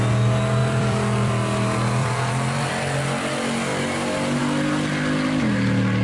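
Pickup truck's engine at full throttle, launching off the drag-strip start line and accelerating hard down the track, its pitch dropping once about five and a half seconds in. The sound breaks off abruptly near the end.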